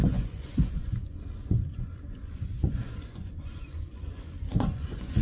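Handling noise from hand-threading a braided stainless toilet supply line's coupling nut onto the fill valve under the tank, with a few light, scattered knocks and scrapes.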